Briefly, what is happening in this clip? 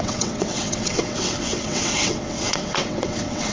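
A cat's paws and claws scrabbling at a furry fox tail on carpet: scratchy rustling with a few sharp clicks.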